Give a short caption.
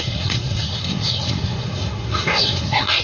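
Children's voices at play.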